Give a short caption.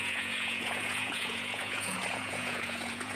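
Water buffalo and a wooden plough working through wet paddy mud: a steady run of small squelching clicks and sloshes, over a steady low hum.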